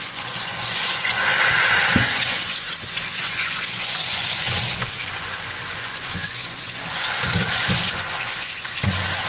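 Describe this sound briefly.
Kitchen tap running steadily onto chunks of pickled meat in a plastic colander, with short wet handling sounds now and then as a hand turns the meat under the stream.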